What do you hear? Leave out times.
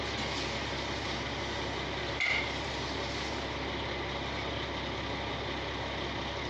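Heavy diesel engine idling steadily.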